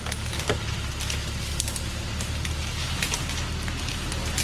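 Thaco Foland truck's diesel engine idling with a steady low hum, scattered with small crackles and snaps of dry bark and branches underfoot.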